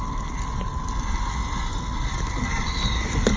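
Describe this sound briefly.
The electric drive motor and gearbox of a WPL B36 6x6 RC truck whining as it crawls over wood chips and leaves.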